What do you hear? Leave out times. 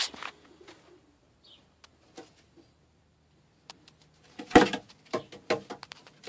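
Pouter pigeons cooing low, with bursts of wing flapping and scuffling against wood.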